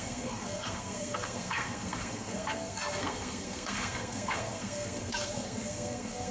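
Slotted metal spatula stirring and scraping sautéing onions, garlic and curry powder around an aluminium pan over high heat: irregular clacks of metal on metal, about one a second, over a sizzle. A steady low hum runs underneath.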